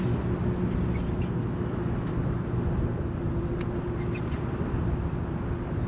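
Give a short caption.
Steady hum of a bass boat's electric trolling motor under wind rumbling on the microphone, with a few faint clicks.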